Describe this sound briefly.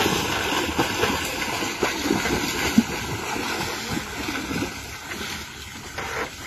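Water splashing and sloshing as several men wade through a flooded paddy field, dragging a fishing net through the muddy water.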